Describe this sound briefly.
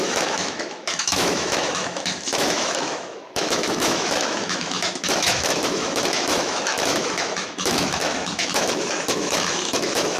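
Fireworks display at close range: a dense, near-continuous barrage of rapid bangs and bursts, loud throughout.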